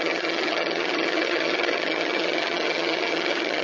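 A machine running steadily with a fast, even rattle over a constant hum, starting abruptly.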